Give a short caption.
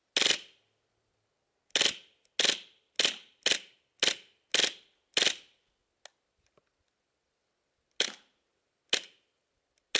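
KWA KMP9R gas-blowback airsoft submachine gun fired one shot at a time, about twenty sharp cracks in three strings with short pauses between.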